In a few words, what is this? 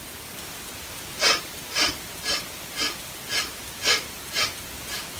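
breathing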